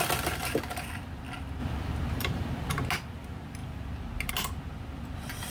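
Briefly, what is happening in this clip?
Motor-driven red Singer 15 sewing machine stitching in two runs.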